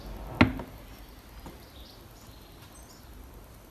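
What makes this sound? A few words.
click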